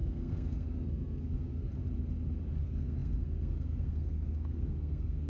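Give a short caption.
A car driving: a steady low rumble of engine and road noise, with the engine's hum drifting slowly up and down in pitch.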